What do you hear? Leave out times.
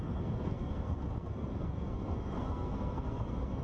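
Motorcycle engine at speed, its revs repeatedly climbing and dropping through gear changes and corners, over heavy wind rush on the onboard microphone.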